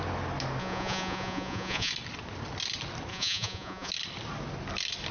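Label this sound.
ratchet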